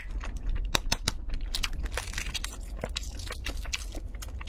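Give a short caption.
Shells of hard-boiled eggs crackling and crunching as they are cracked and peeled by hand: a dense run of small clicks, with a few louder crunches now and then.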